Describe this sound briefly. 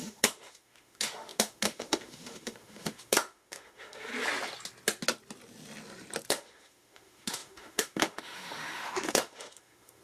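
Tech Deck fingerboard clacking and rolling on a hard surface: many sharp, irregular clicks with short stretches of rolling or sliding noise between them.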